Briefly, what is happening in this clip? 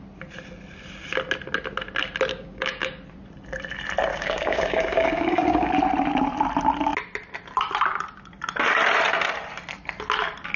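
A kombucha powder stick packet torn open and emptied into a tall glass.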